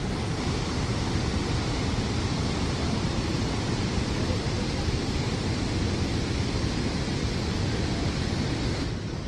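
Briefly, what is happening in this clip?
Steady roar of rushing water from the Khone Phapheng falls on the Mekong.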